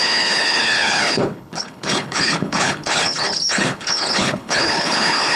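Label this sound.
power drill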